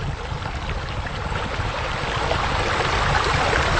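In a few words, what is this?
pouring water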